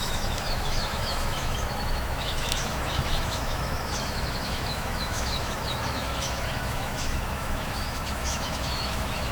Thabor - St Hélier, Rennes, France - Oiseaux sur la pelouse
On entend des cloches. Des oiseaux picorent sur la pelouse. Les oiseaux s'envolent.